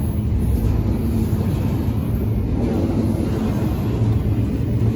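A CN double-stack intermodal container train passing close by, its cars rolling past in a loud, steady low rumble.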